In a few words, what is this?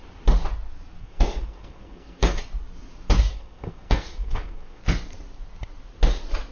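punching bag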